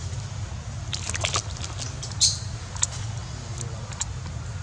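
Several brief high-pitched squeaks and clicks, typical of a baby long-tailed macaque, scattered over a low steady rumble.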